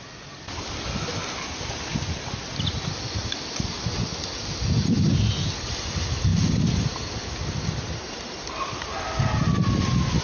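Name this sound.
wind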